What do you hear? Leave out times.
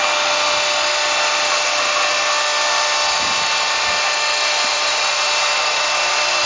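Small electric motor running at a steady pitch.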